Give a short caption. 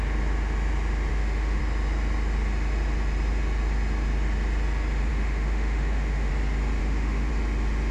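Car engine running steadily, heard from inside the cabin as a deep, even rumble.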